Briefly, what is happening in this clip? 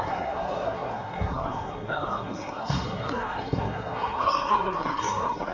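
Volleyball being struck with sharp smacks several times during a rally, with players and spectators calling out and cheering around it, and the echo of a large hall.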